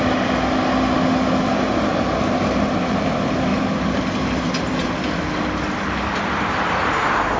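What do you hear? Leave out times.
JCB Fastrac tractor running steadily while pulling a McHale V6 round baler that is picking up and baling straw, with a regular low pulsing under the engine.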